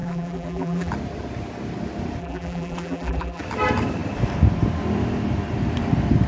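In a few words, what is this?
cordless drill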